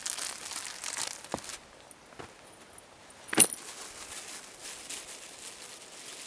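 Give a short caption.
Rustling and crinkling of camping gear being handled and unpacked.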